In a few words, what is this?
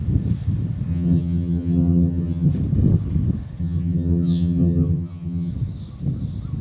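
bird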